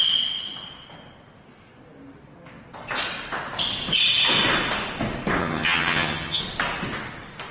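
A table tennis rally: the ball clicking off bats and the table in quick, uneven succession, picking up about two and a half seconds in and running on to the end. One sharp, ringing ping comes just before.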